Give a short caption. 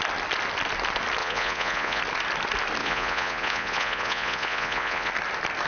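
Audience applauding steadily.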